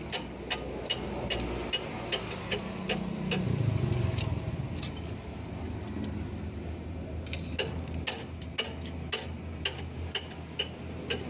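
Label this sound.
wrench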